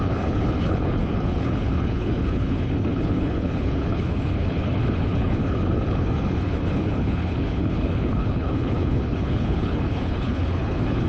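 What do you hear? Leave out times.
Steady rumble and wind noise of a road vehicle in motion.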